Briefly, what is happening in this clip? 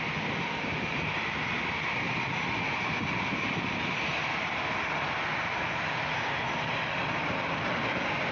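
Boeing 737-800's CFM56-7B jet engines on final approach.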